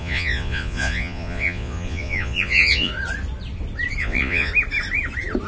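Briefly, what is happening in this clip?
Cockatiels in a wooden nest box making short chirping calls again and again.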